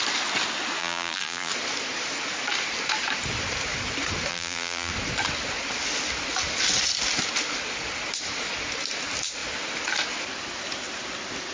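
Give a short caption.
Dry sticks knocking and snapping as a small wood fire is built up and fed, with sharp clicks and cracks scattered throughout over a steady hiss.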